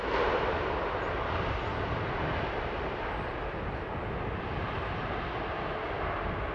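Airbus A350-900 jet engines (Rolls-Royce Trent XWB) making a steady, dense roar as the airliner lands. The roar swells briefly about half a second in, then eases off gradually.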